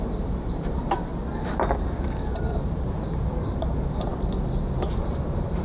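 Small metal clicks and clinks as valve parts and caps on an air compressor head are handled, with one sharper click about one and a half seconds in. Faint chirping runs underneath.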